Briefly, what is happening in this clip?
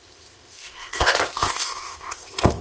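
Masking tape being slowly peeled off watercolour paper. A few faint ticks.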